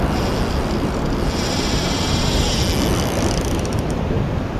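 Wind buffeting the microphone over ocean surf washing against a rock ledge, a steady noise.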